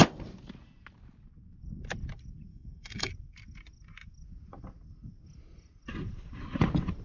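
A single shot from a .270 Winchester Model 70 Black Shadow hunting rifle, a loud sharp crack about a quarter second in, firing a hot Hornady 150-grain SST handload. It is followed by metallic clicks as the bolt is worked to eject the case and chamber the next round, then a stretch of handling noise near the end.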